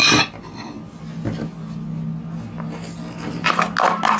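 A metal spoon clinks once against the plastic mixing bowl as spices are tipped in. Near the end comes a quick run of light taps as cornflour is shaken from a small yellow plastic container onto mashed potato and chicken mince, with a low steady hum underneath.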